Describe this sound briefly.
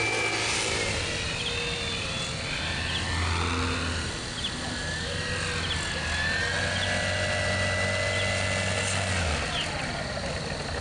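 Electric whine of a foam RC airplane's BM2410-12 brushless outrunner motor and 12x6 propeller in flight, its pitch rising and falling as the throttle changes.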